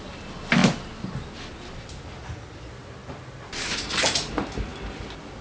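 A small dog gives one short bark about half a second in. Fabric rustles around three and a half seconds in as clothes are handled and folded.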